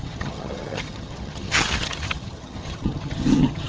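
Footsteps on a gravel track, with a short rushing hiss about halfway through and a few low thuds near the end.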